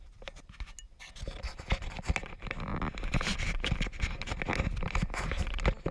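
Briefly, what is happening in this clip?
Close handling noise.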